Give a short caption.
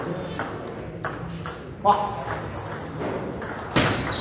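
Table tennis rally: the ball clicks back and forth in quick sharp taps off the bats and the table.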